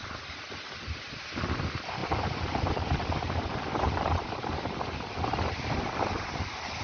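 Indus floodwater rushing through the Kotri Barrage in high flood, a steady rush mixed with wind buffeting the phone microphone. It grows louder about one and a half seconds in.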